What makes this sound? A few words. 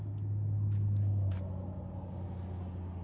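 vehicle engine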